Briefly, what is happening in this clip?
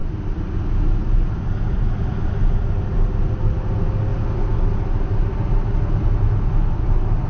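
Road and tyre rumble heard inside the cabin of a Tesla Model X 100D driving on city streets. A faint electric-motor whine falls in pitch as the car slows and rises again as it speeds back up.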